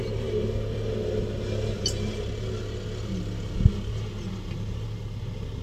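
Kubota tractor's diesel engine running steadily under load while it pulls a disc plough across the field, heard from some way off. It grows a little fainter as the tractor moves away.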